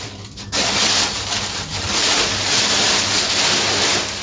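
Thin black plastic shopping bags rustling and crinkling as they are handled and pulled open, starting about a second in.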